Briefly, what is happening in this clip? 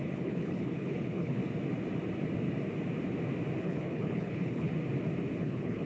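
Airliner cabin noise on the approach to landing: the steady rumble of the jet engines and rushing air, heard from a window seat over the wing.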